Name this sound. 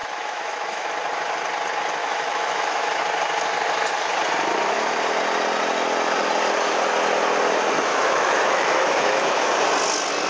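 scooter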